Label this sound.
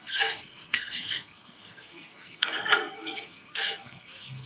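kitchenware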